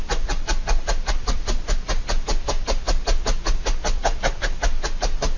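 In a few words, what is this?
felting needle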